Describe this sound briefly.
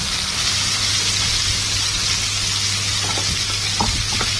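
Food frying in hot oil: a steady sizzle.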